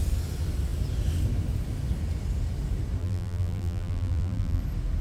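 Steady low rumble of a car on the move: road and engine noise heard from inside the cabin.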